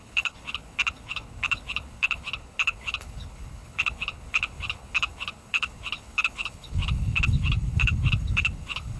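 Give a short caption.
Male Pacific tree frog giving its mating advertisement call.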